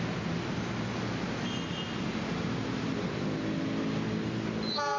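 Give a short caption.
Diesel locomotive and its passenger train running into a station, a steady engine drone under rolling wheel noise.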